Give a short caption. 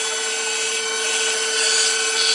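Table saw running and ripping a long wooden board.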